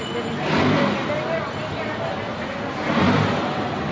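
Busy street sounds: road vehicles passing and people talking in the background, with two louder swells, about a second in and again past three seconds.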